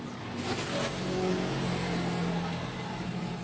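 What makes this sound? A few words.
vehicle engine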